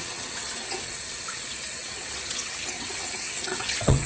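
Bathroom sink faucet running in a steady stream, the water pouring over a small puppy held beneath it and splashing into the basin.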